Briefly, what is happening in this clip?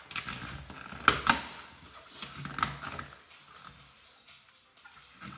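Paint protection film being peeled off a car's rocker panel while liquid is sprayed on from a hand pump sprayer: irregular crackling, rustling and sharp clicks and knocks, with several louder snaps.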